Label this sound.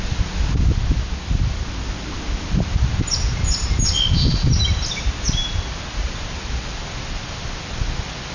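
bird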